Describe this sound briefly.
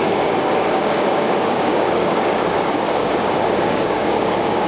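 Optare Solo bus heard from inside the saloon while under way.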